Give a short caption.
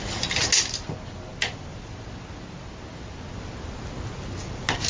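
Steel tape measure being handled on a plywood sheet.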